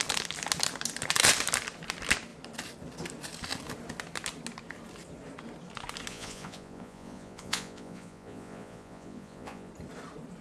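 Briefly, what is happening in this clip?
Plastic inner wrapper and cardboard box of Pocky Strawberry crinkling and rustling in irregular bursts as they are handled and opened.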